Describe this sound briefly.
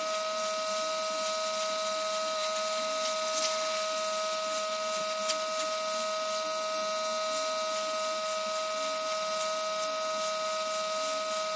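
A steady electrical hum and whine at a fixed pitch.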